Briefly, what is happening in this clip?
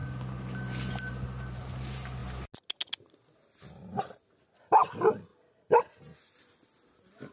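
Bakarwal puppy barking again and again in short, separate barks.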